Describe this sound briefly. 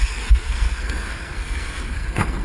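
Wind buffeting the camera microphone and water rushing past a windsurf board planing over chop.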